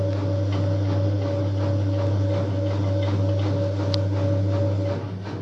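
IFB front-loading washing machine spinning its drum fast: a steady low hum with a steady motor whine and light ticking from the turning drum. About five seconds in the whine stops and the sound drops as the spin eases off.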